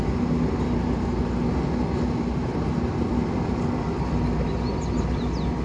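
Steady outdoor rumble and hiss with a faint low hum, and a few short bird chirps about four and a half seconds in.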